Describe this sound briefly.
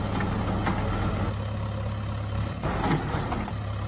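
A diesel tractor engine idling, a steady low throb that changes abruptly a few times.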